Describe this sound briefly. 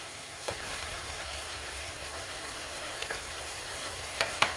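Chicken and pumpkin sizzling in a frying pan.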